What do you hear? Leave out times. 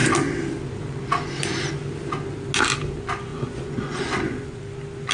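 Small metal lock parts being handled.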